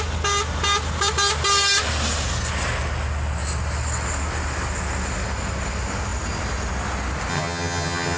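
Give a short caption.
Scania R420 truck's diesel engine running as it draws near, passes and pulls away, with its horn sounding.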